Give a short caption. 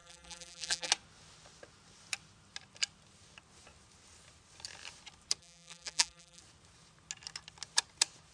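Scoped hunting rifle being handled: a series of sharp, irregular metallic clicks and clacks from its action, some coming in quick clusters.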